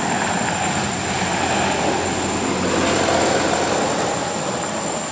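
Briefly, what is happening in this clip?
A passing vehicle.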